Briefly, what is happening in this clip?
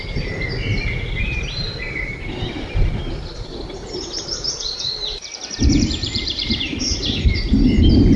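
Several birds singing, with low rumbles of thunder underneath that swell and fade.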